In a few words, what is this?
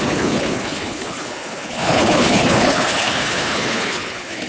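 sea waves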